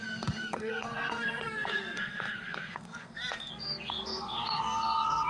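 Geese honking: many short rising-and-falling calls overlapping one another, with a steadier held tone over the last second or so.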